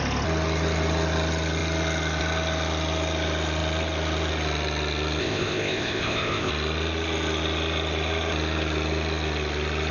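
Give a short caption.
John Deere 1025R compact tractor's three-cylinder diesel engine running steadily while it works the front loader moving dirt.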